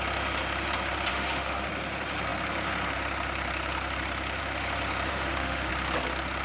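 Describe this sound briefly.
The 1982 John Deere 300B backhoe's three-cylinder gas engine runs steadily while the backhoe boom and bucket are worked.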